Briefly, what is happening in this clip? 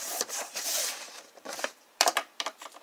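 Sheets of printer paper being handled and shifted: several stretches of papery rustling and sliding.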